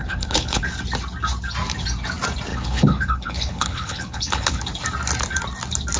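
Paper packing wrap and tissue paper crinkling as it is handled and pulled from a box, in scattered small crackles, with one dull thump a little past two and a half seconds in.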